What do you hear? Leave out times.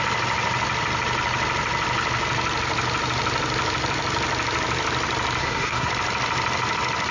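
Ford 2.5-litre inline-four engine, fully warmed up and idling, with a steady, rapid tapping knock from the top of the engine around cylinders 2 and 3. This is the sign of a crack in the cylinder block between cylinders 2 and 3, a noise often misdiagnosed as valve-train noise.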